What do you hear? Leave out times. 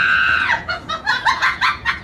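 A person laughing hard in quick repeated bursts.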